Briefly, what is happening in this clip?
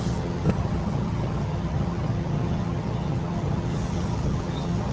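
Xiamen King Long XML6125 hybrid city bus under way.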